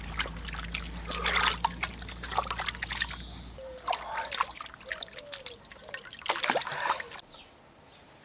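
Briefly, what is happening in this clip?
Water splashing and trickling as a freshly scaled carp is rinsed by hand in an enamel basin of water.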